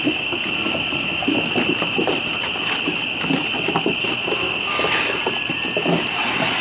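A steady high trill of crickets, with irregular light taps and scuffs of Shetland sheepdog puppies moving about on wooden deck boards and two brief rustling swishes near the end.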